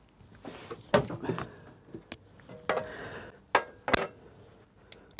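Metal engine parts being handled on a workbench: a string of separate sharp clinks and knocks with some rustling between them.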